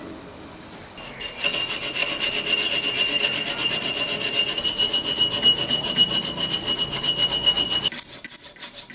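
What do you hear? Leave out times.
A few quick taps of a hammer on a punch.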